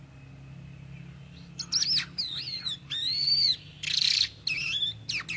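A caged songbird singing: after a quiet start, a run of varied whistled and warbling notes that rise and fall, begins about one and a half seconds in, with a louder, harsher note near the middle. A steady low hum lies underneath.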